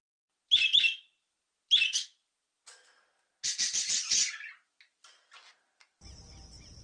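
A bird calling in short, harsh, high bursts: two brief calls about a second apart, a faint third, then a longer call about three and a half seconds in.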